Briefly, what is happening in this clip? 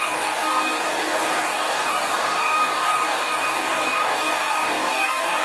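Handheld hair dryer blowing on a wet watercolour painting to dry the paint.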